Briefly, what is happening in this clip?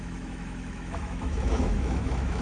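A farm machine's engine running steadily at idle.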